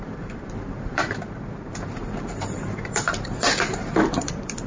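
Thin clear plastic blister packaging clicking and crackling as fingers pick tape off it: scattered sharp clicks, with a cluster of louder ones in the last two seconds, the loudest just after four seconds in.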